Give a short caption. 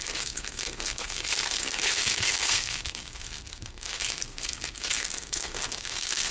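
Foil wrappers of 2020 Bowman Baseball hobby packs being torn open and crinkled, with the cards inside flipped through between packs.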